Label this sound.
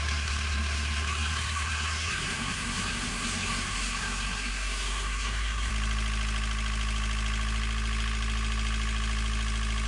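diesel engine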